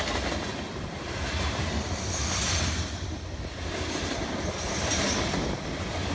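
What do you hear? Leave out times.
Railroad cars rolling past close by: a loud, steady rumble of steel wheels on the rails, broken by sharp wheel clicks.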